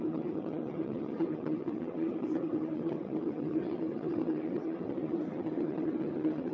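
Steady cabin noise of a Boeing 737-800 in flight, heard from a seat over the wing: the CFM56-7B jet engines and rushing airflow make an even drone with a steady low hum.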